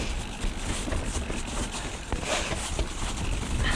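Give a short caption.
Mountain bike riding fast down a dirt forest trail, heard from a camera on the bike: a steady wind rumble on the microphone, tyre noise on the dirt, and the bike's rattles and knocks over the bumps.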